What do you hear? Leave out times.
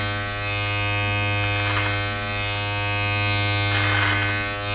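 Small electric body-hair trimmer with a number two guard buzzing steadily as it cuts beard hair.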